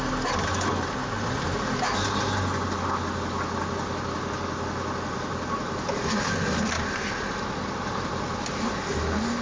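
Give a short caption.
Tow truck running down the road with a vehicle on its wheel lift: a steady engine and road drone whose pitch steps up and down a few times, with scattered rattles and clanks from the towing gear.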